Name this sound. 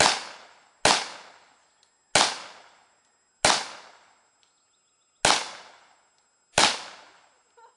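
submachine gun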